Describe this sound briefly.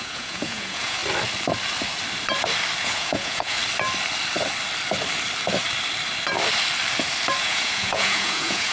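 Sliced potatoes frying in a metal pan, a steady sizzle.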